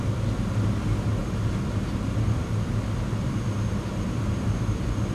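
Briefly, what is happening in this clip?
Steady low hum with a faint, even hiss: the background room tone of a house interior, with no distinct events.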